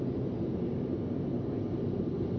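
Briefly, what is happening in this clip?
Steady low rumble of jet engines and rushing air, heard from inside a jet airliner's cabin during the climb after takeoff.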